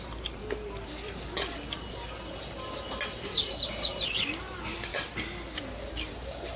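A few sharp clicks from eating off a steel plate, and a small bird chirping a quick run of high calls about halfway through.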